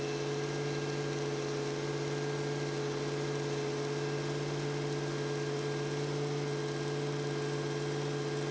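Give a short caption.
Car engine running steadily while its alternator is used as a stick welder's power supply, under the hiss and crackle of the welding arc.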